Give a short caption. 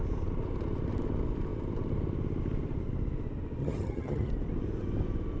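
Motorcycle engine running steadily while the bike is ridden two-up along a rough dirt track, heard from a camera mounted on the bike, with rumbling noise from the track.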